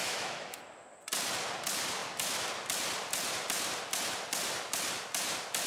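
Street Sweeper 12-gauge drum-fed shotgun firing: a single shot, then a little over a second later a fast run of a dozen or so shots, about two or three a second, each with a short echo, until the drum is emptied near the end.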